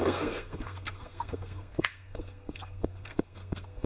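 Close-miked wet eating of soft beef bone marrow: a short slurp just after the start, then a run of small sticky mouth clicks from chewing, over a low steady hum.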